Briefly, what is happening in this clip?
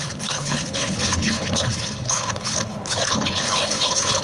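Batter of whisked egg whites, powdered sugar and rice flour being stirred by hand in a bowl: a steady run of quick soft scrapes and light clicks of the utensil against the bowl.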